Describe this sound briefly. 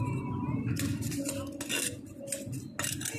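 Steel mason's trowel scraping and clinking against a metal pan of cement mortar and concrete blocks as blocks are laid.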